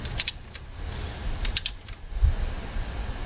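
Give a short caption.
Torque wrench ratcheting on the head bolts of a Ford 1.9 L cylinder head during the first 44 ft-lb tightening pass: irregular metallic clicks and clinks.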